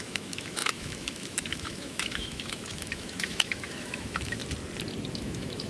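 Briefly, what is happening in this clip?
Fish pieces deep-frying in hot oil in a wok: steady sizzling, with many sharp pops and crackles throughout.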